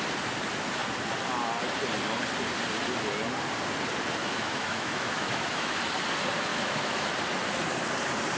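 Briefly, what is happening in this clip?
Flash flood of mud, water and debris rushing past close by: a loud, steady roar of churning floodwater.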